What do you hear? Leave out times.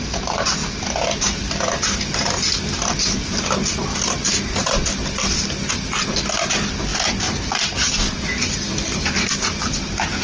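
Scissors cutting through a sheet of cardboard.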